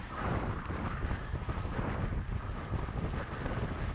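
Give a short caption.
Wind rushing over the microphone of an action camera on a moving bicycle, a continuous low rumble that rises and falls.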